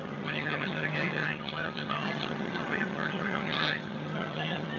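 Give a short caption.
Fire engine's engine running steadily with road noise, heard from inside the crew cab.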